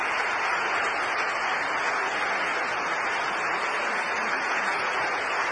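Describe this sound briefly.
Audience applause.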